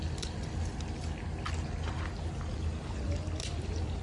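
Hand pruning shears snipping through juniper branches: a few short, sharp cuts, the loudest near the end.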